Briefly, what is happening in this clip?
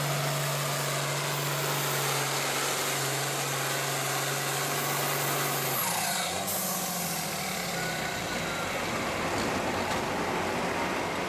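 Turbocharged diesel farm tractor engine under full throttle while pulling a weight-transfer sled.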